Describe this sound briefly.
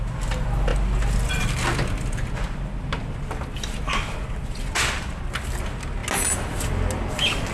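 Handling noise from taking apart an LCD TV: scattered sharp clicks and knocks of plastic bezel and frame parts being pried and set down.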